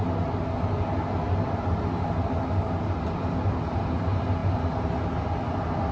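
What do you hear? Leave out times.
Interior running noise of a Kawasaki & CRRC Sifang CT251 metro train travelling between stations, heard from inside the car.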